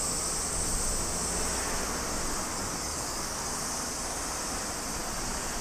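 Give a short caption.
Steady high-pitched insect buzzing that swells and fades slightly, over the low, even hum of street ambience.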